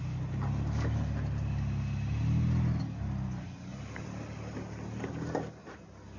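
Toyota Tacoma rock crawler's engine running low and steady under load as it climbs over boulders. The revs rise to their loudest about two and a half seconds in, then ease off and pick up again near the end. A few short sharp knocks sound, typical of tyres and chassis striking rock.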